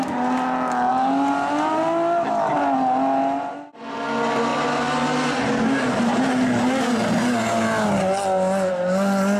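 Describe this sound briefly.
Rally cars at full throttle one after another, engines revving up and down hard through the gears, with sudden cuts from one car to the next. An older BMW 3 Series rally car is heard first and a Peugeot 206 rally car last.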